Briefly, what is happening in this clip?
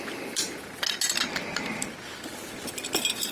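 Steel wrenches clicking and clinking against a brass oil burner nozzle adapter as the nozzle is loosened, in scattered separate taps.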